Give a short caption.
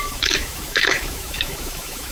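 Hand spice grinder turned in short, crunching bursts over a glass mixing bowl, seasoning it with salt and pepper; about seven separate twists.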